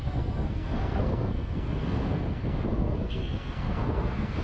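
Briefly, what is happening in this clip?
Steady street-traffic and moving-vehicle noise with heavy wind buffeting on the microphone, as heard from the open top deck of a double-decker tour bus in motion.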